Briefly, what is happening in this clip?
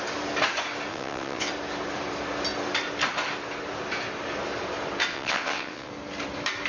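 Rolling mill running with a steady hum while a red-hot knife blank is worked through its steel rollers with tongs, giving repeated sharp metallic clacks and knocks.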